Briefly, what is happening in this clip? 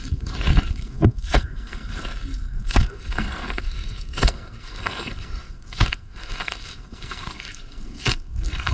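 Bare hands scooping and kneading wet mud on stony ground, making soft squelching and crumbling noises.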